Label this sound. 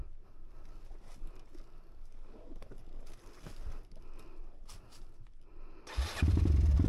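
dirt bike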